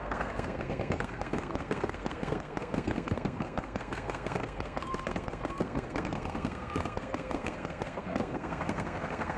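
Continuous blank gunfire in a staged battle, many shots from several weapons cracking in quick, overlapping, irregular succession without a pause.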